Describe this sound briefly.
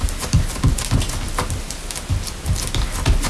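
Hands working soft dough on a silicone pastry mat: irregular sticky squishes, light pats and rustles as the dough roll is twisted and coiled, with a few dull thumps as it is pressed down.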